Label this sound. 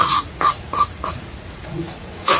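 paint pouring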